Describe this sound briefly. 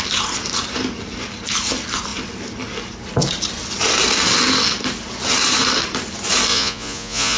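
Close-up crunching of soft crushed white ice being chewed.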